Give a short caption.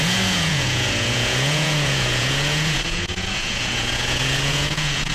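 BMW S1000RR inline-four sport-bike engine, heard very loud from an onboard camera.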